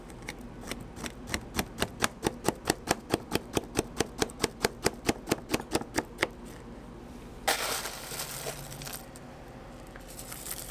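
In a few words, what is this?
knife chopping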